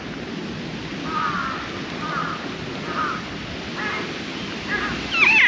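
Orange long-haired cat calling while being petted: a few short, soft calls about once a second, then a louder, longer meow near the end.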